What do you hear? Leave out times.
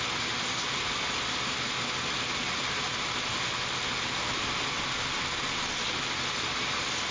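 Motorized Lego container gantry crane running steadily as it travels and unloads containers, with a few faint clicks from its mechanism.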